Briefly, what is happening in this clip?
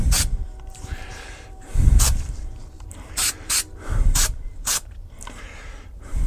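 Aerosol can of Rust-Oleum Multicolor Textured spray paint given light, short sprays.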